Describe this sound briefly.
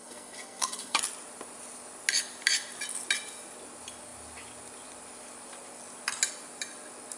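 Metal knife and fork clinking and scraping against a ceramic plate as food is cut and picked up, in scattered clusters of sharp clicks with short pauses between.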